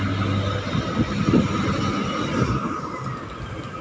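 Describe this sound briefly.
Loaded container ship passing close by under way: a steady engine hum with a constant whine.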